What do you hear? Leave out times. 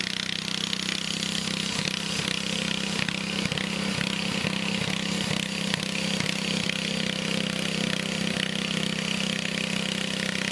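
Small garden-tractor engine running at high, steady revs.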